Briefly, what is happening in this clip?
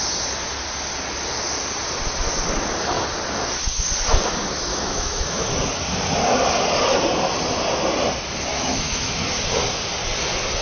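Self-serve car wash spray, the foam brush and high-pressure wand, jetting water onto a van's metal body.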